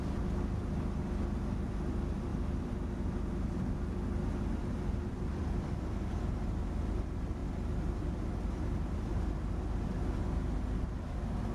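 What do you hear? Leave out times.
1962 Chevrolet stepside pickup cruising at freeway speed, heard from inside the cab: a steady engine drone with road and wind noise.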